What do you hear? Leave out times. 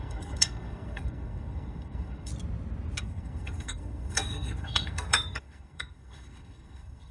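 Irregular metallic clicks and clinks of a 12 mm socket wrench and extension working the exhaust header nuts on a Honda CRF250L.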